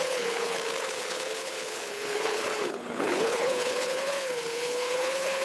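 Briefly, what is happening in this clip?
FPV quadcopter's motors and propellers whining, heard from the camera on the drone itself, over a hiss of rushing air.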